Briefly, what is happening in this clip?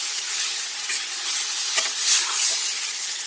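Pounded country-chicken meat sizzling and frying in hot oil and ground masala in a clay pot, stirred with a ladle, with a few sharp clicks from the stirring.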